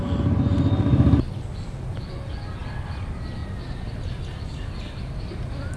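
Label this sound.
birds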